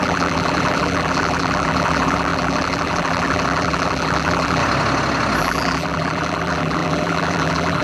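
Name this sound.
truck engine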